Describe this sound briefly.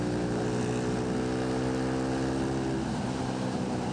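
Motorcycle engine pulling along under way, its pitch climbing steadily and dropping back several times as it shifts gear, over wind rush.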